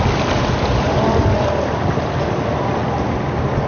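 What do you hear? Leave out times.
Lake shuttle boat under way: its engine runs steadily as a low rumble with a faint whine, mixed with water rushing along the hull and wind on the microphone.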